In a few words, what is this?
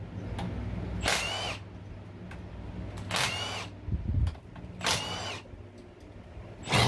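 power tool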